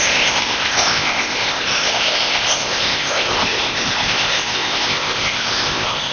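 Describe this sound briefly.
Steady hiss of gas torch flames heating glass for crystal headlight lenses in their moulds.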